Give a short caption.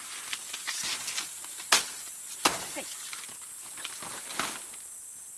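Footsteps through jungle undergrowth, with leaves and twigs rustling and crackling in irregular short bursts and a few sharp snaps, over a steady high insect buzz.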